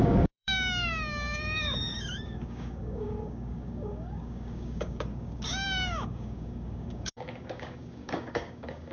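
Kitten meowing: one long, high, slightly falling meow about half a second in, and a shorter meow that rises and falls around the middle. Faint clicks and taps follow near the end.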